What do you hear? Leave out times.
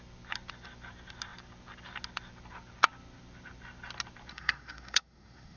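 Miwa EC magnetic cylinder lock being picked: irregular small clicks as the pick pushes the spooled magnetic pins in and out under tension while the picker tries to set them.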